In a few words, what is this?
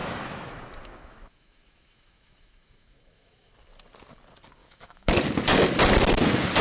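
machine gun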